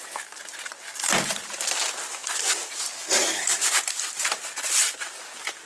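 Floor rug being tugged and pulled up off a rusted truck floor: rustling, crinkling and scraping, with a loud knock about half a second in.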